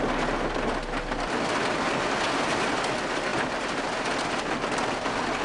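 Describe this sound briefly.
Heavy rain on a camper van's body and rear window, heard from inside the van.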